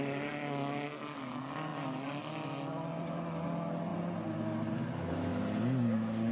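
Folkrace cars' engines running hard at high revs on a dirt track. The pitch dips and climbs again as they lift, shift and power out of the bend, with two brief rev swells near the end.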